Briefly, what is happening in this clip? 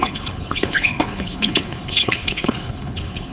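Tennis balls being struck by racquets and bouncing on a hard court in a quick exchange.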